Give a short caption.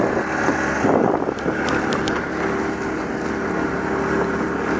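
An engine running steadily at an even speed, with scattered knocks and clatter on top.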